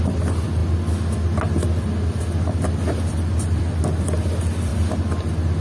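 Irregular light clicks of instrument-panel buttons being pressed one after another, the sharpest about a second in, over a steady low hum.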